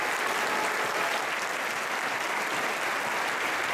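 Large audience applauding, many hands clapping in a dense, steady wash.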